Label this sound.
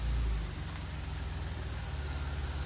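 car engine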